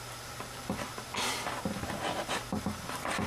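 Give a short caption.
Irregular small metallic clicks and scrapes of a disc-detainer pick turning the discs inside a Sobo disc-detainer padlock while tension is held.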